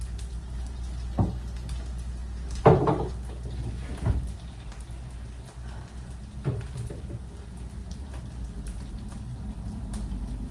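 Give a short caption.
Food frying in a pan on the stove with a steady sizzle, broken by several sharp knocks and clatters of dishes and kitchenware.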